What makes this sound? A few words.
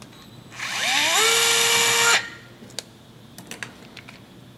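electric screwdriver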